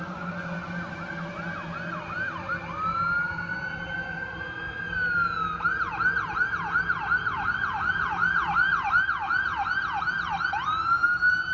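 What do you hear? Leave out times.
Fire truck siren wailing in slow, overlapping sweeps.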